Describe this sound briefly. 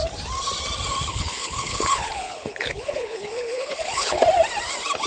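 Tekin 35T brushed motor and drivetrain of a 3D-printed RC rock crawler whining under throttle, the pitch rising, dipping and wavering as the driver feathers the throttle to creep over rock.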